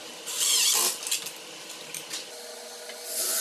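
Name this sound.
cordless drill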